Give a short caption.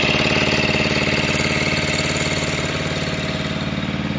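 Winco Super Fire-Lite generator's Briggs & Stratton engine running steadily.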